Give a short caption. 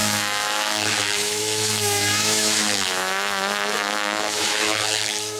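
SAB Goblin 420 electric RC helicopter flying low and fast with its Xnova brushless motor: a steady buzz from the rotor blades and motor.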